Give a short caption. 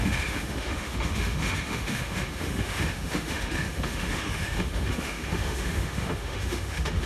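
Steam locomotive under way, heard from the cab: a steady loud rumble and rattle, with irregular clicks from the wheels on the rails.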